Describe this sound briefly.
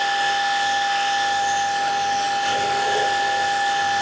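Metal lathe running, its cutting tool turning down a spinning shaft, with a steady whine over the scrape of the cut.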